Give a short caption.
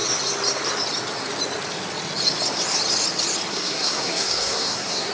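Steady chorus of insects, a dense high-pitched chirring that goes on without a break.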